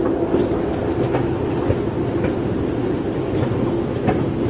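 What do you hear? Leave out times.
Steady low mechanical drone of a running escalator in an underground train station, with a few faint clicks.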